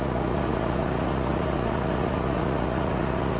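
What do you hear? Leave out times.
Black + Decker BXGNi2200E petrol inverter generator running steadily at an even pitch under the load of charging a power station.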